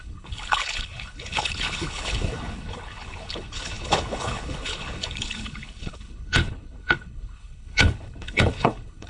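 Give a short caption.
Knife chopping fish on a wooden cutting board.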